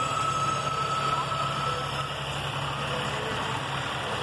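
Tractor engines running steadily in a rally, a continuous low hum. A high held note rises in at the start and holds for about two and a half seconds before fading.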